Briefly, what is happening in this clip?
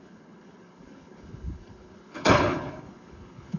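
Honeybees buzzing steadily over an open hive, with scattered wooden knocks and clicks as hive frames are handled.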